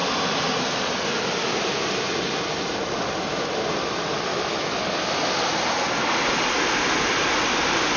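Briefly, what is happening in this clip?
Industrial vacuum system's suction nozzle sucking up wet concrete rubble and water left by hydrodemolition.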